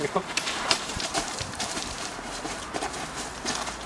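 Footsteps crunching and shuffling on dry leaf litter and gravel, a run of irregular short crunches as two people step around each other.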